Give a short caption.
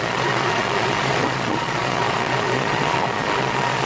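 Diesel railcar running along the line, heard from inside the carriage.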